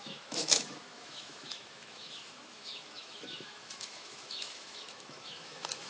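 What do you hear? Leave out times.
Birds chirping again and again in short high calls.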